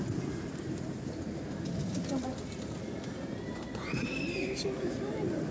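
Steady rumble of a summer toboggan sled travelling up its metal track, mixed with wind on the microphone.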